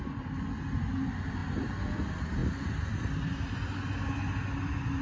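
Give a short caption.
Cummins diesel engine of a Hyundai R210 excavator running steadily while the upper structure slews round on its swing bearing.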